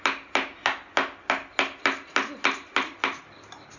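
Rapid, evenly spaced sharp smacks, about four a second, that stop a little after three seconds in.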